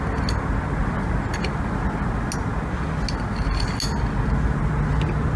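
Small sharp metallic clicks and taps from a metal circuit-board holder as a phone motherboard is seated in it and its spring-loaded clamp is slid into place. There are about six clicks, with one much louder than the rest about four seconds in, over a faint steady hiss.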